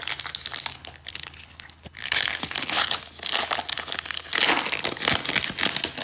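Foil wrapper of a Prizm basketball card pack being torn open and crinkled in the hands, in two spells of crackling. The second spell is louder and follows a brief pause about two seconds in.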